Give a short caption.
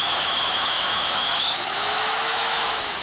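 Chicago Electric 4.5-inch angle grinder running at full speed and grinding steel, with sparks flying.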